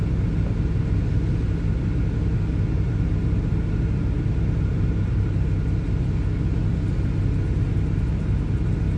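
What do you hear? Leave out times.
Tractor-trailer's diesel engine idling steadily, heard inside the cab.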